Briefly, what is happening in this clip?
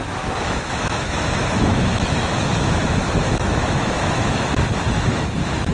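Small waves breaking and washing up a sandy shore, mixed with strong wind buffeting the microphone as a steady low rumble.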